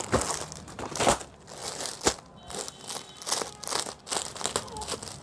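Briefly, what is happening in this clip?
Clear plastic saree wrapper crinkling and crackling as it is handled and slid out of a cardboard box, with irregular sharp crackles throughout.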